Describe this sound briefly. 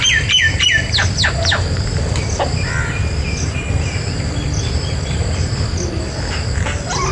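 Birds chirping.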